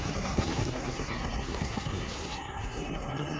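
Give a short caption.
Steady rushing noise of a rainstorm on a flooded airport apron, with jet airliners taxiing through the floodwater in the distance.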